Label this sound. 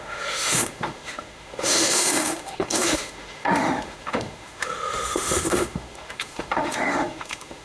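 noodle slurping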